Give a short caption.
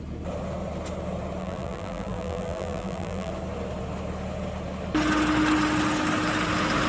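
Diesel engines of heavy farm machinery, a Fendt tractor unloading a forage wagon and a JCB wheel loader pushing chopped corn silage, running under load. The sound changes abruptly several times.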